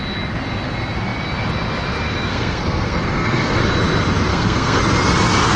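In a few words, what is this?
airliner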